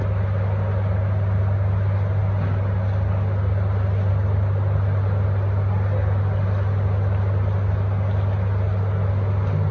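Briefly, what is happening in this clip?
A steady low mechanical drone with a constant hum, unchanging in level.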